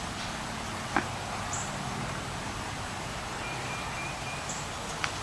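Outdoor yard ambience: a short, very high chirp repeats about every three seconds, with a thin steady whistle a little after the middle. Two sharp clicks come about a second in and near the end.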